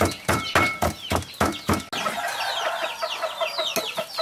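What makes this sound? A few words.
mortar and pestle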